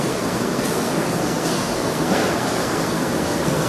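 Steady background hiss of a quiet hall, picked up by the microphone, with a few faint, brief soft sounds.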